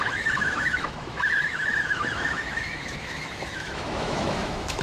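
Fishing reel whirring as a hooked mangrove snapper is fought in: a wavering whine that breaks off briefly about a second in, resumes, and fades out after about three and a half seconds. A sharp click near the end.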